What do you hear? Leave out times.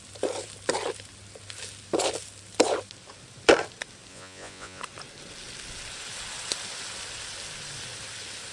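A spatula scrapes and knocks against a metal wok in quick, irregular strokes as frog meat with spice paste is stir-fried.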